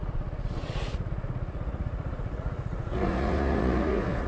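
Single-cylinder motorcycle engine of a KTM RC 200 running on the move, with a short hiss about a second in. About three seconds in the engine note grows louder and then falls in pitch.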